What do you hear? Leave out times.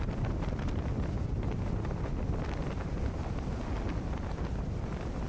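Wind gusting over the microphone, loud and uneven, on top of the steady rush of sea waves around a moving tanker.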